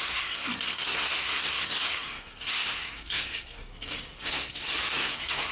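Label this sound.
plastic wrap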